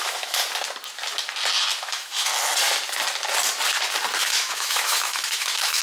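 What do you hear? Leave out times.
Paper wrapping crinkling and tearing as a package is unwrapped by hand.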